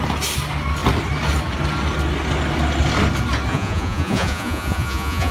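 Automated side-loading garbage truck running, its engine humming low and steady while the hydraulic arm grabs and lifts a wheeled trash cart, with scattered clanks. A thin steady whine comes in about one and a half seconds in.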